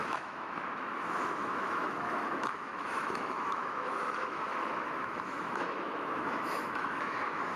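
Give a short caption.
Ice hockey play: skate blades scraping and carving on the ice as a steady hiss, with irregular sharp clacks of sticks and puck throughout.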